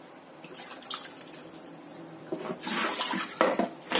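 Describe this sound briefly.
Broccoli being rinsed at a kitchen sink: a few soft knocks and splashes as it is handled in water.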